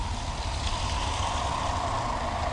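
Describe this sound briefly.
LEGO RC trains running on plastic track: a steady clatter of small plastic wheels clicking over the rail joints.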